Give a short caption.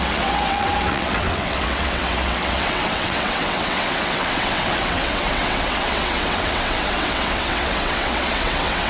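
Whitewater river rapids: fast water rushing and breaking over rocks in a steady, loud wash of noise.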